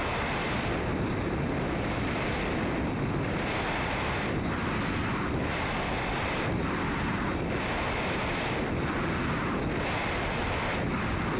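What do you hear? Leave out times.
Steady rush of wind noise on a sounding rocket's onboard camera microphone as it falls under its trailing drogue ballute, with short irregular flutters in the hiss.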